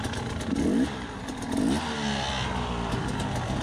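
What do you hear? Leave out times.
Dirt bike engine idling.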